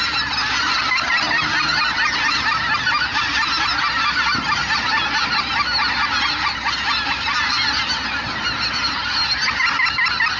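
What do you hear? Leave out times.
A large flock of flying geese calling, a dense steady chorus of many overlapping honks. Now and then a louder single call stands out from the rest.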